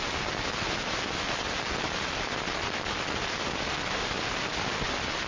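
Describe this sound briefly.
Steady hiss with a few faint, irregular crackles: the surface noise of an old optical film soundtrack during a silent stretch.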